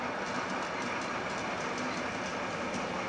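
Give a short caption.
Diesel locomotive engines running, a dense steady rumble of rail-yard machinery.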